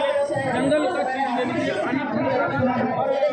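A man talking, with other voices chattering around him.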